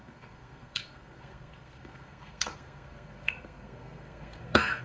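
Soft clicking gulps of a person swallowing pickle brine, about three spread over a few seconds, then a louder sharp sound near the end.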